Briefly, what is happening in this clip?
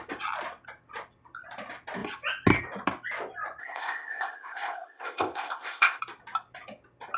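Tableware clinking: a spoon knocking and scraping against a bowl and a metal ladle hitting a cooking pot.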